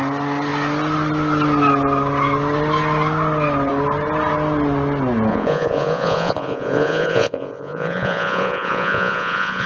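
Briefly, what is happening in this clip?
BMW M3/M4 twin-turbo straight-six engines revving up and down hard while the cars drift, with tyres skidding and squealing, in several clips cut one after another.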